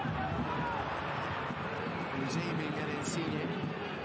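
Soccer match broadcast audio at low volume: steady stadium crowd noise with a commentator's voice faintly over it.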